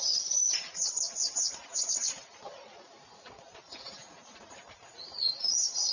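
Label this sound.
birdsong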